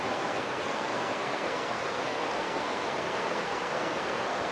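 Steady rushing of Sutherland Falls, a tall three-tiered waterfall, as an even noise with no breaks.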